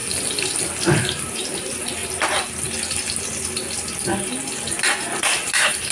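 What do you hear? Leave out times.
Chopped garlic and onion sizzling as they fry in a wok.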